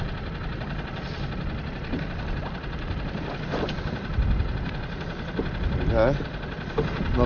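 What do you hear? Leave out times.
Wind buffeting the microphone: a steady low rumble.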